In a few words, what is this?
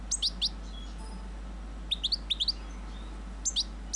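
songbird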